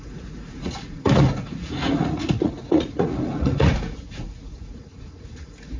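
Cloth bag rustling as its twisted top is handled and closed with rubber bands, with two sharp clicks about two and a half and three and a half seconds in.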